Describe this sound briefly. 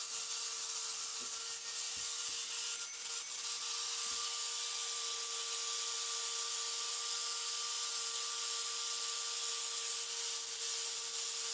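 Chicago Electric finger sander (a small electric belt file) running steadily. Its motor gives a constant whine over the hiss of the abrasive belt sanding carved wood.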